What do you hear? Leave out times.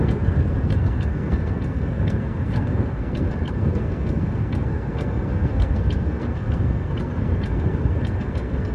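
Motorcycle being ridden at road speed: its engine running steadily under heavy wind rumble on the microphone, with a scatter of small clicks.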